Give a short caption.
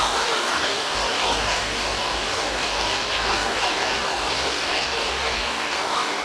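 Small waterfall splashing down over rocks: a steady rush of falling water.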